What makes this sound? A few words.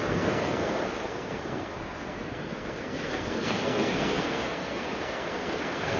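ocean waves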